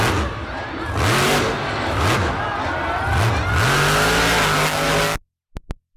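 Monster truck's supercharged V8 revving hard in repeated surges, its pitch rising and falling about once a second, then held high as the truck wheelies and launches off a ramp. The audio cuts out abruptly about five seconds in, leaving only a few clicks.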